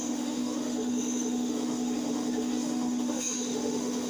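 Schulz 20-pés belt-driven air compressor running steadily: an electric motor driving a two-cylinder V piston pump, with a constant hum.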